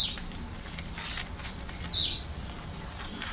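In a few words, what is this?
bird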